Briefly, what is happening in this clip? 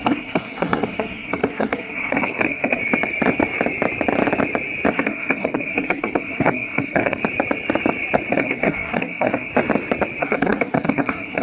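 Fireworks going off: a dense, rapid run of sharp crackling pops from small shells and crackle effects bursting, over a steady high whistle.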